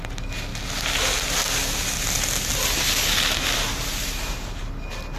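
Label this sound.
handling noise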